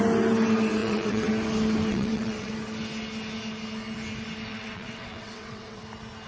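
Snowmobile engine running with a steady note, loudest at first and fading as the machine drives away across the snow.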